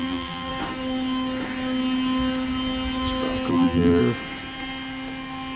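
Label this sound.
air blowgun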